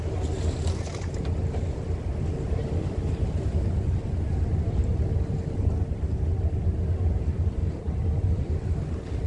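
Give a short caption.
Drift-ice sightseeing ship's engine running with a steady low drone and a constant hum as the hull pushes through broken sea ice.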